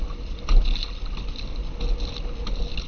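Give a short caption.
Wind buffeting the microphone over small waves lapping against a kayak hull.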